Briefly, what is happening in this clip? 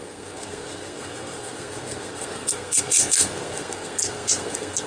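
Scratching strokes raking a dry, flaky scalp through the hair to loosen dandruff: short bursts of several quick, crisp strokes, about seven bursts, with pauses between.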